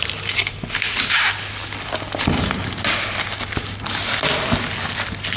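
Clear plastic shrink-wrap being torn and peeled off a cardboard headphone box, crinkling, with several sharp crackles.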